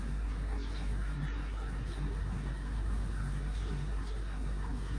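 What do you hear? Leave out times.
Parked Mercedes-Benz sedan's engine idling steadily: an even low rumble.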